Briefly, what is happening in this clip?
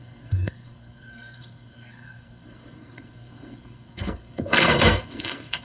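Handling noise from a soldering station's front panel.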